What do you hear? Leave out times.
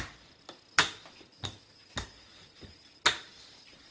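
Wooden rolling pin rolling out a block of laminated croissant dough on a floured worktop.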